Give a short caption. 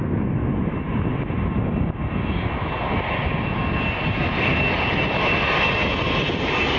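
Boeing 787 Dreamliner's twin turbofan engines on final approach with landing gear down, a steady jet rush that grows brighter as the airliner closes in and passes low overhead.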